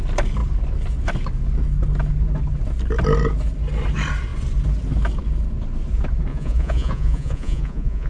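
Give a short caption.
Off-road vehicle engine running at low speed while crawling over a rocky trail, heard from inside the cab as a steady low drone, with frequent short clicks and knocks from rocks under the tyres and the body rattling.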